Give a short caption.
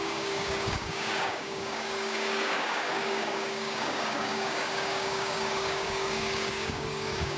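Numatic Henry Wash wet vacuum cleaner running steadily, its motor hum over a loud rush of air as the floor tool is worked over a wet floor.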